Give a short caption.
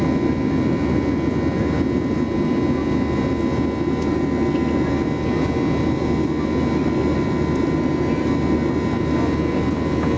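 Cabin noise of a Boeing 737-800 climbing after takeoff, heard from a seat over the wing. Its CFM56-7B turbofan engines give a steady deep rush of air and engine noise with a thin, even whine of several tones above it. The sound holds constant, with no change in thrust.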